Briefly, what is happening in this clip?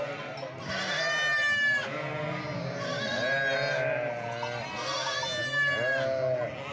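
A flock of sheep bleating.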